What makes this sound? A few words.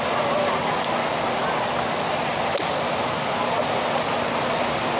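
golf shot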